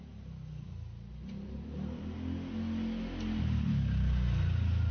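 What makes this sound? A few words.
vehicle engine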